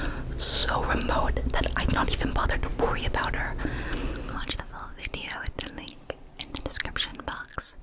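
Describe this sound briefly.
A woman whispering as she reads aloud from a book, close to the microphone, with small crisp mouth clicks between words.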